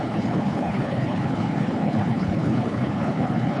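Steady low running noise inside the cabin of a Rolls-Royce Ghost moving slowly under light throttle.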